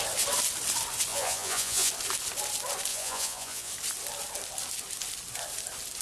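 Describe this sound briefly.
A pack of German Shepherds moving through undergrowth, with dry brush and leaves crackling and rustling throughout. Scattered short vocal sounds from the dogs come and go.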